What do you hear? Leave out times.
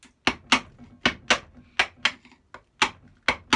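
A bench chisel paring waste out of a dado channel in oak.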